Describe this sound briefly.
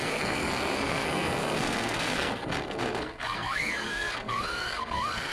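Onboard sound of an electric RC short course truck racing: a high motor and drivetrain whine that drops away and climbs back up many times with the throttle. It rides over a loud, steady rushing noise from the tyres on dirt and wind on the onboard microphone.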